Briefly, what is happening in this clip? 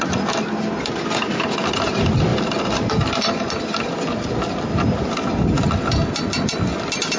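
Irregular metal clinks, scrapes and knocks from a screwdriver and hands working on an M Grills C4 stainless steel portable charcoal grill as it is taken apart, its lid swung open and old charcoal shifted inside the firebox.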